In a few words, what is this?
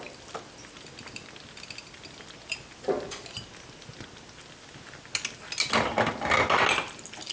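spoon in pot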